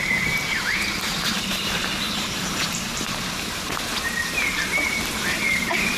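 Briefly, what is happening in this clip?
Birds chirping and calling in short, gliding phrases over a steady outdoor hiss, with a few sharp ticks.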